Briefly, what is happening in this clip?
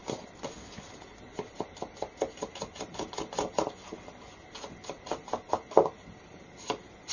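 Ink blending brush dabbing ink onto the edges of a paper card: quick runs of light taps with brief pauses between them.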